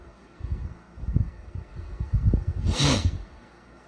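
Low, uneven handling bumps from the model and camera being moved, then about three seconds in one short, sharp snort of breath through the nose from a man with a head cold.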